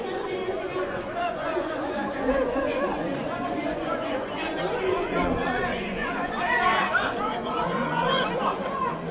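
Several faint voices chattering and calling out at once, overlapping, from football players on the field and sideline between plays.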